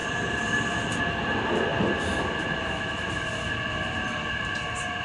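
Nishitetsu 9000 series electric train standing still, heard inside the car: a steady high hum of several held tones from its onboard electrical equipment over a low background rumble, with a brief louder rumble about two seconds in.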